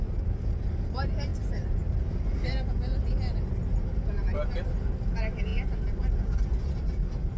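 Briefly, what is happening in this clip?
Steady low rumble of a bus's engine and running gear, heard from inside the passenger cabin, with people's voices over it.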